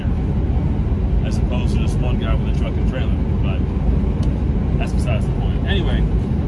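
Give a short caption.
Steady low drone of a semi-truck's engine and tyres heard inside the cab while driving, with a man talking over it throughout.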